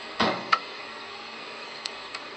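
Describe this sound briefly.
A few light metallic clicks and knocks as a new bushing is handled and set against the hub bore of a John Deere 4400 combine's centre drive pulley while it is test-fitted.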